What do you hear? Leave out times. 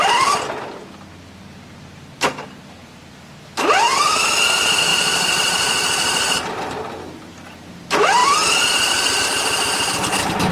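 A Great Dane Super Surfer mower's engine being cranked on its electric starter: three tries, each with a whine that rises and holds.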